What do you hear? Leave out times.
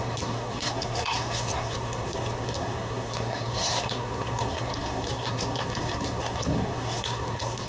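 Close-up eating sounds of a person eating beef pho: chewing, small mouth smacks and slurps of noodles, with chopsticks and a wooden spoon clicking against a ceramic bowl. A steady low hum runs underneath.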